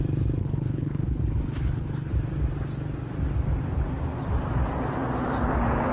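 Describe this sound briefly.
A motor vehicle engine.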